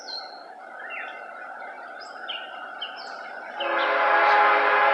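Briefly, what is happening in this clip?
Distant horn of a CSX GE ES44AH diesel locomotive sounding its steady chord.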